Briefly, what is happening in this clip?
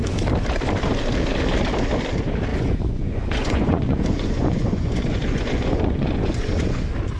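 Wind buffeting the camera microphone as a mountain bike rolls fast down a dirt singletrack, a continuous low rumble broken by frequent knocks and rattles of the bike over bumps.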